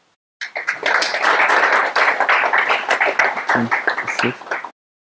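Audience applauding, beginning under half a second in and cutting off abruptly about four and a half seconds in.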